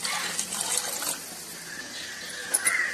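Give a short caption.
Watery rice and chicken masala sloshing in a metal pot as a spatula stirs it.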